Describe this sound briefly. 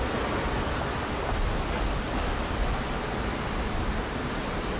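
Steady city-street traffic noise: a continuous wash of passing road vehicles with a strong low rumble.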